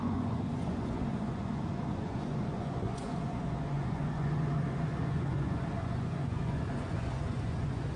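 Steady low engine hum of a motor vehicle running, strongest about midway, over a background hiss, with a single short click about three seconds in.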